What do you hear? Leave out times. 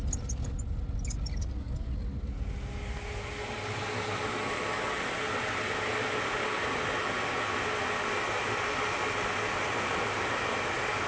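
A motor vehicle's engine running steadily.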